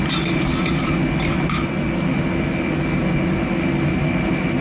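A spatula scrapes and clicks against a stainless-steel frying pan, stirring for about the first two seconds. Then a thick teriyaki sauce of soy sauce, vinegar, sugar and butter bubbles steadily in the hot pan over a constant hum.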